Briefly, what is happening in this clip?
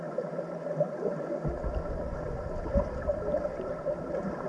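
Steady underwater drone of a boat's motor and propeller carried through the water, with several held tones over a low hum.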